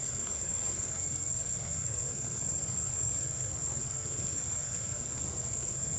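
Steady high-pitched drone of insects in the trees, one unbroken shrill tone, over a low steady rumble.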